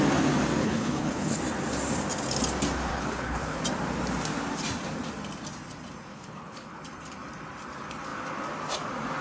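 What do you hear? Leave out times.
Background hum of road traffic, rising and fading as vehicles pass.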